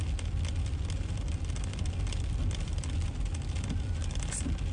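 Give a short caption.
Car driving: a steady low rumble of engine and road.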